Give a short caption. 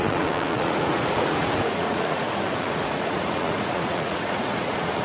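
Small waterfall and forest stream running, a steady, even rush of water with no break.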